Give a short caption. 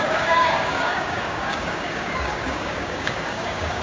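Spectators shouting and cheering for swimmers over the steady splashing of freestyle swimming.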